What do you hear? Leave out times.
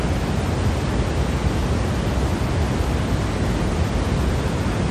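Steady, unchanging pink noise: an even rushing hiss, fuller in the low end and softer toward the top.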